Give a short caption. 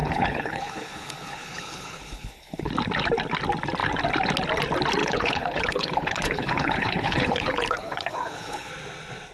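Scuba regulator breathing heard underwater.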